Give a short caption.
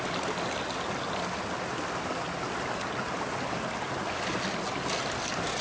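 Shallow rocky stream running steadily over stones.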